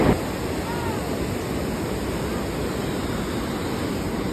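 Steady rushing of a waterfall, the third tier of Elephant Falls, pouring over rock ledges into its pool.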